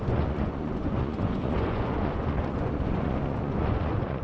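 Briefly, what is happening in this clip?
Wind buffeting the microphone of a handlebar camera on a moving mountain bike, mixed with the rumble of the tyres rolling over a dirt track.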